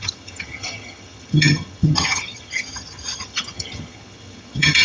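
Cucumber slices being put into a ceramic plate, with light clinks and taps against the plate and fork, and two louder knocks, one about one and a half seconds in and one near the end.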